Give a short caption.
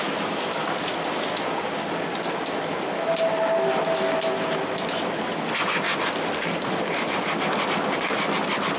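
Hand scrubbing and sanding of a sandal sole with a wire brush and sandpaper.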